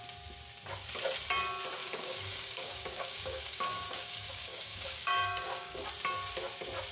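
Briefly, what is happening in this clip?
Garlic, ginger, onion and tomato sautéing in hot oil in a stainless wok: a steady sizzle with scrapes and knocks as they are pushed off a plate and stirred with a wooden spatula.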